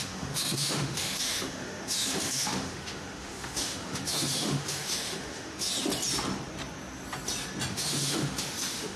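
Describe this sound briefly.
PET-coated paper cake cup making machine running through its forming cycle.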